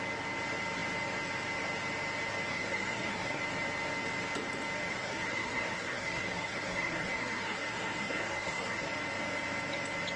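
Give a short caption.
Metal lathe running steadily with a whine, its chuck spinning with a workpiece.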